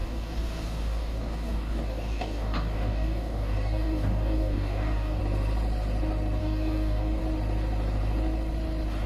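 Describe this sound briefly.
JCB 3DX backhoe loader's diesel engine running steadily as the machine works its backhoe arm, with a tone that comes and goes in steps and a few faint knocks.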